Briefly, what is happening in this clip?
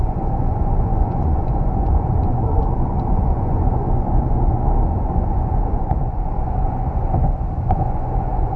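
Steady driving noise inside the cabin of an Opel Insignia Country Tourer cruising at motorway speed: a low, even rumble of road, tyres and drivetrain.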